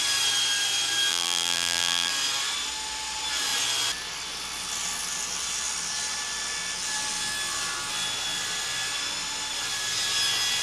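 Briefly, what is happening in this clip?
Table saw ripping oak boards: the blade runs with a steady high whine over the noise of the cut, its pitch sagging slightly as the blade bites into the wood.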